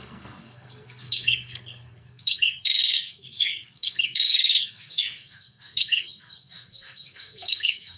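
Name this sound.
tailorbird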